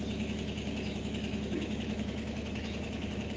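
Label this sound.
motor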